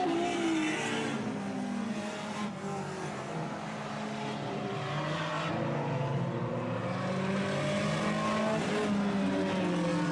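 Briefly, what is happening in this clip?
Several banger racing cars' engines running hard around the oval, their pitch rising and falling over and over as they accelerate and lift off.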